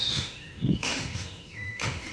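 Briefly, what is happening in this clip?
Angle grinder cutting steel rods.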